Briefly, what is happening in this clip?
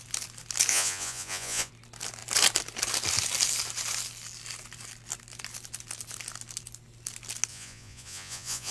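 Foil wrappers of 2013 Panini Prizm baseball card packs crinkling and being torn open by hand, a dense irregular crackle with sharp clicks, over a steady low hum.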